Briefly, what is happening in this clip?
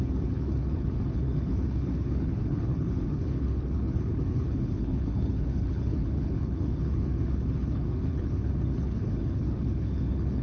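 Boeing 757-200 cabin noise: a loud, steady low rumble of the jet engines and airflow.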